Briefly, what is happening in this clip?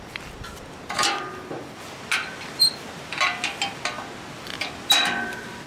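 Metal farm gate's latch handled by hand: a string of metallic clanks and clinks, each ringing briefly.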